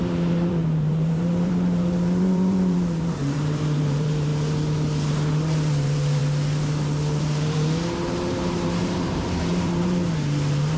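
Jet ski running at speed over calm water, its engine note dropping and rising a few times as the throttle changes, with water spray rushing along the hull.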